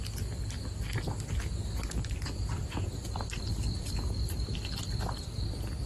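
A cat eating wet food and dry kibble, heard as faint, irregular chewing and crunching clicks. One louder crunch comes near the end.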